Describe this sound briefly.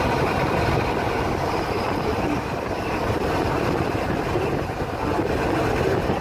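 Steady road and engine noise inside a moving truck's cab.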